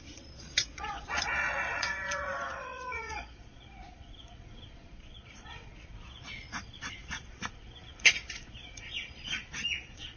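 A rooster crows once, starting about a second in: a call of about two seconds that drops in pitch at the end. Scattered sharp clicks and taps sound around it.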